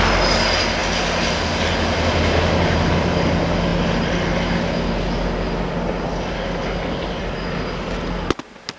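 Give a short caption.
GO Transit bilevel commuter train passing close below, its wheels rumbling and clicking over the rail joints.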